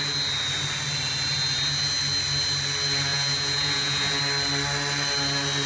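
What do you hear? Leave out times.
Hobby King Alien 560 quadcopter's electric motors and propellers hovering in place, a steady buzzing drone whose pitch barely changes, with a thin high whine over it.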